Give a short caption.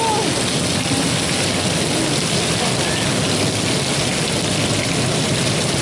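Steady, even hiss of falling water, rain-like, with no break.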